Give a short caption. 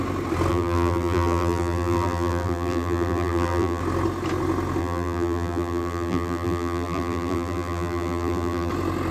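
JCB Xpert backhoe loader's diesel engine running steadily as the backhoe arm digs earth, its pitch easing and rising a little with the work. Scattered short knocks and clatter come from the digging.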